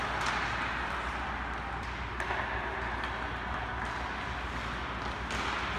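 Ice hockey practice: skates scraping on the ice and scattered sharp clacks of sticks and pucks, over a steady low hum in the arena.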